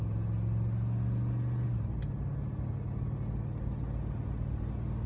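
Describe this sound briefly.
A 1999 Chevrolet Silverado's 5.3L LM7 V8 exhaust droning inside the cab at a steady cruise through Cherry Bomb Extreme mufflers.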